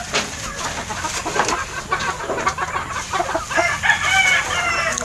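Gamefowl roosters crowing: the tail of a loud crow dies away right at the start, then a fainter crow comes about four seconds in.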